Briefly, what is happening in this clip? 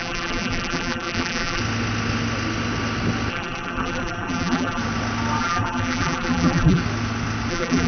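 A large fire-service truck's diesel engine running steadily, with voices in the background.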